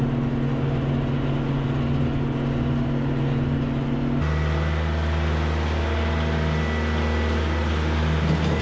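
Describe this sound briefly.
Kioti compact tractor's diesel engine running steadily while the front loader hauls and dumps soil.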